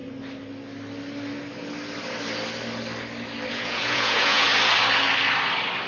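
Diesel skip-loader truck driving past: its engine hum and tyre noise build as it comes up from behind, are loudest about four seconds in, then fade as it pulls away.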